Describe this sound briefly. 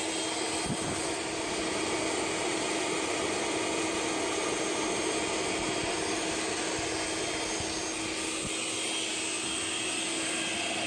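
Cheap electric airbed (dinghy) inflator running steadily as the air blower of a homemade coal-fired furnace. It makes a steady hum over a loud rush of air forced through a copper pipe into the coals to raise the heat.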